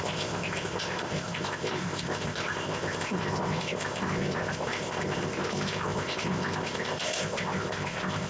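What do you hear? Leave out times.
Pork lung and potato soup boiling in a frying pan, a steady bubbling with fine crackles, over a steady low hum.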